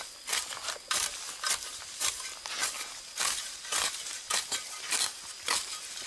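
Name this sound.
hoe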